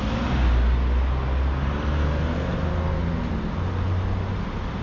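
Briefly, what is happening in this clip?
Road traffic at a city junction.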